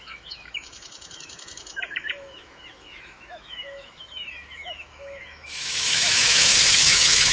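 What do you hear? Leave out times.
Birds chirping faintly.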